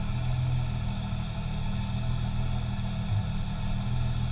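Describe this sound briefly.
Toyota 2JZ straight-six with a T78 turbo in a Nissan Silvia S15 idling, heard from inside the cabin; the note stays level with small swells and dips, without revving.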